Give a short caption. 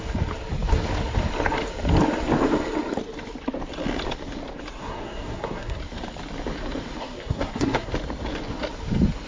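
Mountain bike riding over a dirt and gravel trail: tyres rolling with a steady rattle, and frequent knocks and thumps as the bike goes over bumps.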